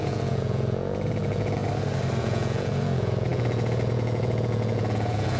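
Motorcycle engine running loud at high revs, its pitch held fairly steady with small rises and dips.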